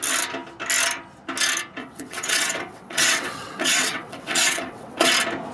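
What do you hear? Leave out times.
Socket ratchet tightening the U-bolt clamp nut on the muffler-to-tailpipe joint.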